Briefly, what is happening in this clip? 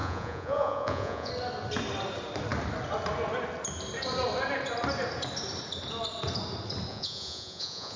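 A basketball being dribbled on a hardwood court during live play, with repeated bounces, the brief high squeaks of players' shoes, and indistinct voices from the court, all echoing in a large, near-empty indoor hall.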